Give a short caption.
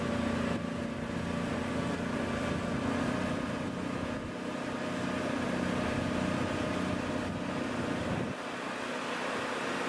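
Cummins L10 straight-six diesel engine of a 1990 Champion 740A motor grader running while its hydraulics swing the blade. The engine note is steady.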